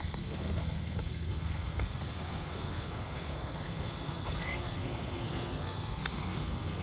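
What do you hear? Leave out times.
Steady, continuous high-pitched drone of an insect chorus.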